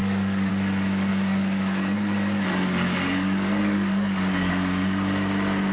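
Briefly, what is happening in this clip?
McLaren 600LT's twin-turbo V8 running at a steady idle just after starting.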